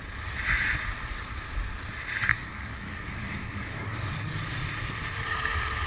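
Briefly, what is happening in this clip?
Wind rushing and buffeting over the microphone of a camera worn by a skier going downhill, with the hiss and scrape of skis on packed snow coming and going.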